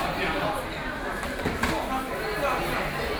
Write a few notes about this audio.
In the underground mall, Fast-food restaurants(KFC), Binaural recording, Zoom H6+ Soundman OKM II